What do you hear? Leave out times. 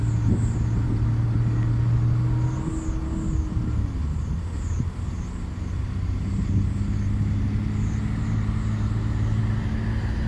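Diesel engines of a Caterpillar hydraulic excavator and a dump truck running steadily as coal is loaded.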